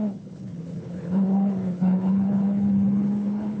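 Off-road race vehicle's engine held at high revs under full throttle, getting louder and rising a little in pitch about a second in, then holding a steady note.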